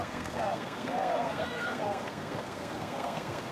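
Distant, indistinct raised voices calling out again and again, their pitch rising and falling.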